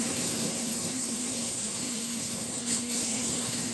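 Kitchen faucet running, a steady stream of water splashing into a stainless steel sink as hands are washed under it.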